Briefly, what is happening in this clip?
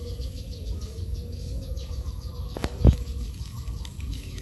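Outdoor ambience: a steady low rumble with faint bird and insect sounds, broken by three sharp knocks.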